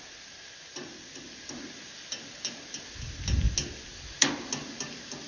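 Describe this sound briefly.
Eggs and sausages frying in a pan: scattered crackles and pops of hot fat, with a few sharper clicks as a utensil works at the eggs in the pan.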